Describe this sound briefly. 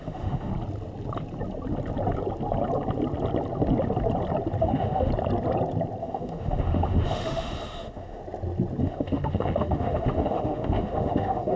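Scuba diver breathing through a regulator underwater.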